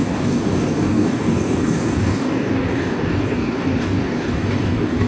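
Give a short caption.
Freight train of coal wagons behind an ET40 electric locomotive passing through without stopping: a steady rumble and clatter of wagon wheels over the rail joints, with thin high wheel squeals now and then.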